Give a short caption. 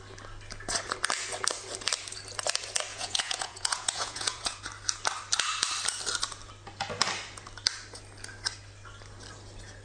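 Scissors snipping through a frozen plastic water bottle and the plastic crackling as it is peeled off a block of slushy ice, with ice clinking and dripping against a glass bowl.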